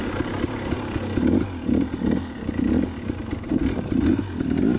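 2019 KTM 250 XC two-stroke dirt bike engine revving in repeated short surges as the throttle is worked on and off on trail, with light clattering and ticking over the ground.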